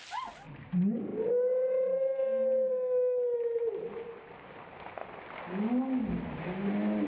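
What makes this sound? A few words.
water splash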